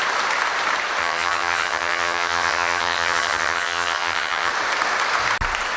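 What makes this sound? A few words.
applause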